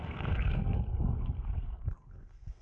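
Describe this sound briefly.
Pool water splashing and sloshing around a swimming West Highland White Terrier, heard close at the water's surface.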